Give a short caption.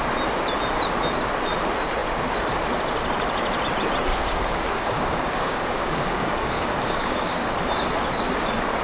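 Outdoor ambience.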